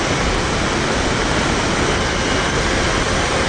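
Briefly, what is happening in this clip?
Polaris seaplane in flight, heard from its onboard camera: a loud, unchanging rush of wind and propeller noise, with a faint steady engine hum underneath.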